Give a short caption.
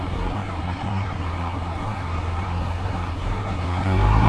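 2007 Dodge Ram's 5.9 common-rail Cummins turbo-diesel running steadily at a low idle.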